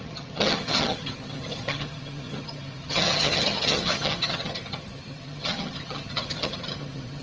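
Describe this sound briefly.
Mini excavator at work: its diesel engine running steadily under irregular clattering and scraping as the bucket digs into and drops soil and rocks.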